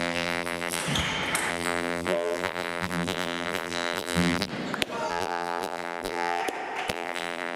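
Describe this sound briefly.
Table tennis balls clicking off paddles and tables in quick rallies, with indistinct voices and chatter in the background.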